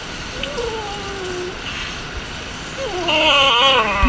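Small dog whining while being bathed: a falling whine about half a second in, then a louder, wavering whine near the end.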